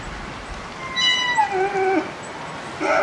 Lithuania, Uzpaliai, singing tree in a wind
another singing tree in a wind
10 April 2011, 17:00